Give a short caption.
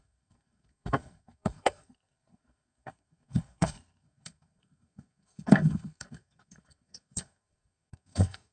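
Scattered clicks and knocks from a screwdriver working a screw in an antique wooden plow plane and from the plane's wooden body being handled on the bench.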